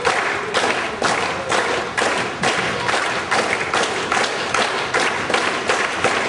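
Crowd clapping together in a steady rhythm, about two claps a second.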